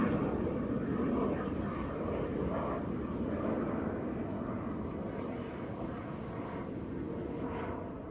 富岡里, Taitung City - in the beach
Sound of the waves, The distant sound of the yacht, Fighter flight through
Zoom H2n MS +XY